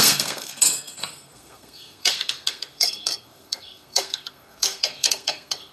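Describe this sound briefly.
Irregular metal clicks and knocks from a motorcycle fork tube and a T-handle puller being worked up into the fork clamps.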